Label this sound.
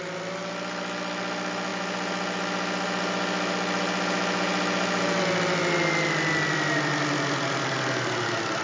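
drone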